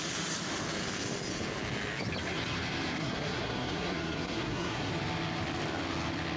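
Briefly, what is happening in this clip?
Motocross bike engines running, a steady drone whose pitches shift as the engines rev.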